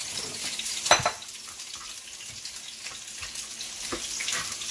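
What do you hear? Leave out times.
Oil sizzling steadily as smoked pork bones fry in a pot, with a few knocks as a cleaver cuts sausage on a plastic cutting board.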